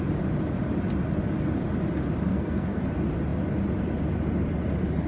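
Steady low drone of engine and airflow noise inside the cabin of a Boeing 737-800 in flight.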